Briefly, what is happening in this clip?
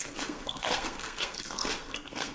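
Close-miked chewing of juicy fruit, red grapes and blood orange segments.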